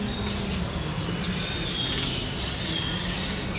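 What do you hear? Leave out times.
Several wild birds chirping and calling over steady outdoor background noise.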